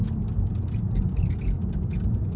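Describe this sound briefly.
BMW GT sunroof rattling and clicking in quick, irregular ticks over the steady low rumble of the car in the cabin. This is the fault noise the sunroof is making.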